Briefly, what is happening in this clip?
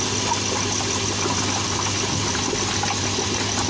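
Steady trickle of running water in an aquaponics system, with a faint low hum and scattered small ticks.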